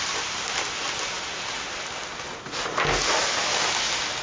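Rustling and crackling of a large diamond-painting canvas and its plastic cover film as it is unrolled and pushed across a table. There is a sharper, louder crackle with a thump about three seconds in.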